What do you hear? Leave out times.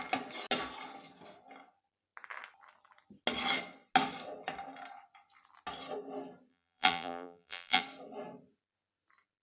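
Peanuts being roasted in a dry nonstick frying pan and stirred with a spatula: quick clicks and rattles of nuts against the pan and spatula.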